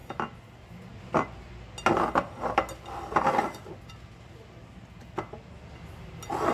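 Scattered light clinks and knocks of a baking dish and kitchenware being handled, some single and some in short clusters, over a steady low hum.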